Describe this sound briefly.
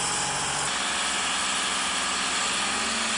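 Heavy vehicle engines running steadily and loudly.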